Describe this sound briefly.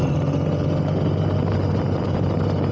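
Motorcycle engine running under way, its pitch rising and dropping back several times as it accelerates and shifts, under a steady rush of wind.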